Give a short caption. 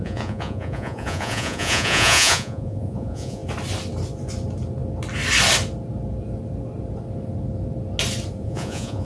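Blade of a Parahatchet FS bush hatchet drawn through a sheet of printer paper as a sharpness test. There are three strokes of paper noise.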